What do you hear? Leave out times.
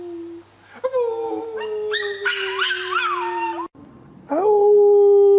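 Dogs howling.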